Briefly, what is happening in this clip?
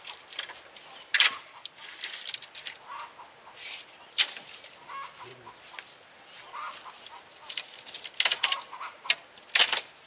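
Chickens clucking.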